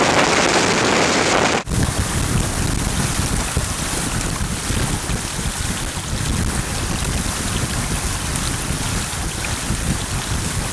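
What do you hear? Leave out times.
Wind rushing over the microphone and water rushing past the hull of a small sailing trimaran under way.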